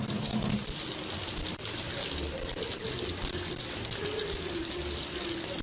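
Kitchen faucet running, a steady stream of water falling into a stainless-steel sink. At first it breaks and splashes over a cat's head.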